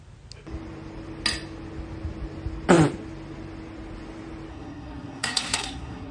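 Rings dropped onto a table, metal clinking and rattling three times: a clink, a louder clink a second and a half later, then a short rattle. A steady low hum runs underneath.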